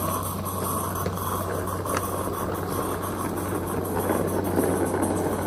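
Small-scale garden railway wagons rolling past on the track: a steady rumble of wheels on rail that grows louder about three and a half to four and a half seconds in as the brake van goes by close.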